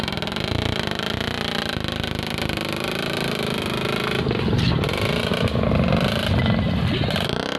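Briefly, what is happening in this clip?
Motorcycle engine with its silencer cut off and a long, roughly 15-foot pipe fitted onto the exhaust, running as the bike rides off.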